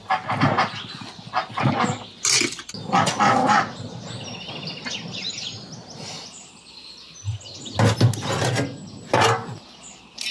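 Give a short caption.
Food-handling sounds: a run of short taps and clicks as eggs and dishes are handled.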